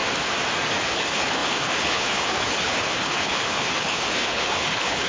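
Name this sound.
rain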